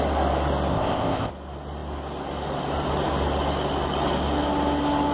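Garib Rath Express passenger coaches running past on the rails. The noise drops suddenly as the last coach goes by about a second in, then the rail noise of the receding train rises again, with a steady tone joining near the end.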